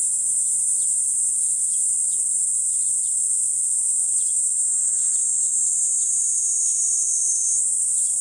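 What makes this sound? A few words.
cicada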